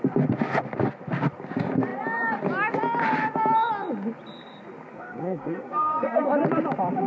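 Excited voices shouting and calling out at a poolside. There are a few sharp impacts about a half to one and a half seconds in.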